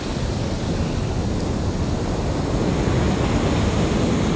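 Ocean surf washing up the sand at the water's edge, a steady rush of breaking waves and foam that swells slightly.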